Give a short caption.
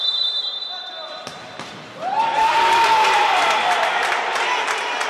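Live futsal play on a wooden indoor court: the ball knocking and bouncing off feet and floor, players and spectators shouting.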